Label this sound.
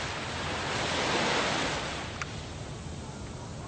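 ocean waves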